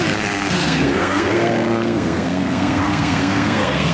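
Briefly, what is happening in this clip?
Several motocross bikes racing on a dirt track, their engines revving up and falling back over and over as the riders shift and throttle through the course.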